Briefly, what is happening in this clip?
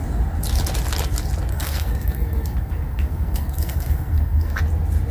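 Cat eating chunks of wet food off a plastic bag.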